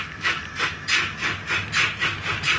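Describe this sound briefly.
ESU LokSound V5 sound decoder in a Roco H0 model of the DR class 18 201 steam locomotive, playing through the model's onboard speaker.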